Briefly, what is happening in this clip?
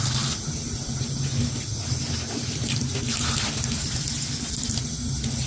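Tap water running into a sink while fish and shrimp are rinsed under it, with scattered clicks and knocks from handling.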